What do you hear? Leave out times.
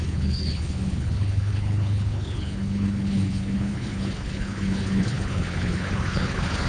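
A steady low motor hum.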